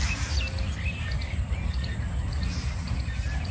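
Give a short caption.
Open-air field ambience: a steady low rumble of wind on the microphone, with faint bird chirps and a brief quick trill over it.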